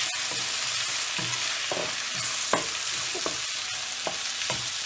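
Chopped tomatoes and onions sizzling in hot oil in a kadai as they are sautéed, with a wooden spatula stirring and scraping across the pan in short strokes about every half second.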